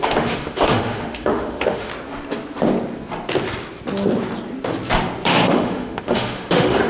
Nocé, France - Manoir de Courboyer
Enregistrements de pas dans les escaliers du manoir, Zoom H6